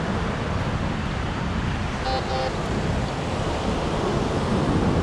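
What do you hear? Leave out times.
Steady rush of beach wind and surf on the microphone.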